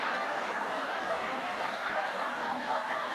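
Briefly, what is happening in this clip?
Laughter, a dense and steady stretch of a laugh track right after the punchline of a joke.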